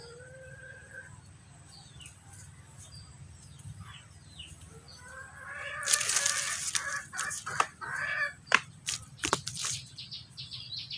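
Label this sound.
rustling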